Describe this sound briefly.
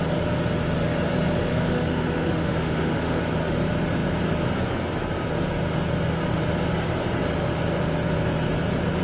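Volvo EC950E excavator's diesel engine and hydraulics running steadily under load as it loads a haul truck.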